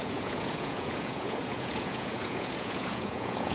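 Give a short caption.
Hot tub water bubbling and churning steadily, with a few faint knocks now and then.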